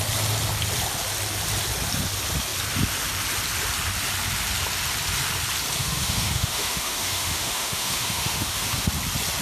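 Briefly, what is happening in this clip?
Water falling from the upper bowl of a tiered stone fountain and splashing steadily into its tiled pool.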